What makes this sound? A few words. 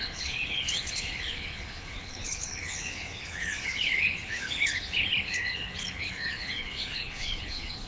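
stream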